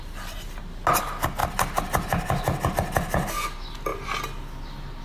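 Cleaver chopping garlic cloves on a wooden cutting board: a quick run of sharp knocks, about six a second for two and a half seconds, followed by a couple of lighter knocks.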